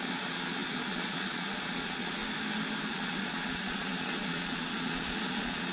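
Steady hiss of a LEXIVON LX-770 butane soldering iron burning gas at its tip.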